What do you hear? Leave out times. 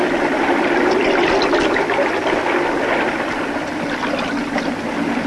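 Flowing river water with small trickles and splashes, swelling and easing in slow waves.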